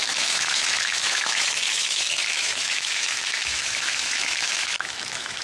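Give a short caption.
A few light clicks and knocks.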